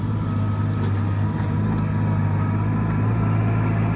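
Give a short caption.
Kubota compact tractor's diesel engine running under load while pulling a disc harrow through the soil.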